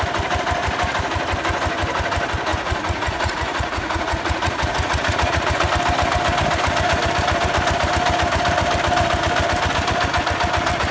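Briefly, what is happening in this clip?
Kubota RT140 two-wheel walking tractor's single-cylinder diesel engine chugging steadily under way, pulling its trailer, with an even stream of firing beats.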